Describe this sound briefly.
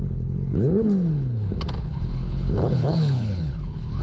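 Aprilia Tuono V4 sportbike engine heard on board while riding.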